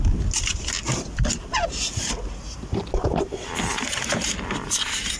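Small plastic clicks, scrapes and rattles of hands working a car door's window-switch panel and its plastic wiring connector, with a louder knock about three seconds in.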